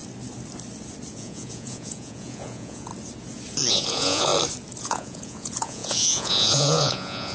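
Domestic pig grunting several times as it is woken, in loud outbursts starting about four seconds in.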